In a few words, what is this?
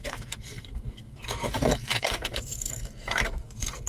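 scissors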